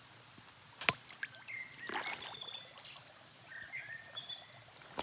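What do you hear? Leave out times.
Century 4000 chest-wader boots tramping through wet mud, with irregular squelching and sucking steps and splashes.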